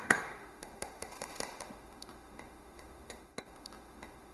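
Knife cutting through a crisp baked parmesan crust in a glass baking dish: a few sharp clicks at the start, then faint ticking, with one more click about three and a half seconds in.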